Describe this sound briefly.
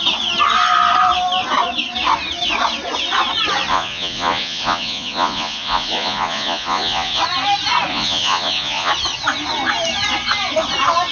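A brood of chicks peeping continuously in fast, high, falling chirps, with hens clucking over them in short repeated calls.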